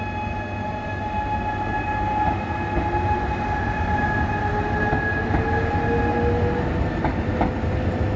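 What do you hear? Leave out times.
Trenitalia Stadler FLIRT electric multiple unit running past close by. Its electric traction drive whines and rises in pitch as it picks up speed.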